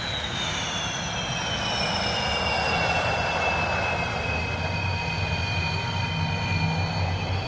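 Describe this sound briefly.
The twin Lyulka AL-31F turbofans of a Sukhoi Su-27 Flanker running at taxi power.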